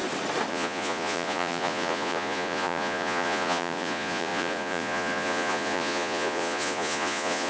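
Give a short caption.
Georgia Central freight train passing close by at speed.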